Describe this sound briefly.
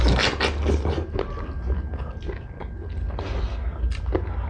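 Close-miked eating sounds of people chewing fish curry and rice eaten by hand, with many irregular mouth clicks and smacks.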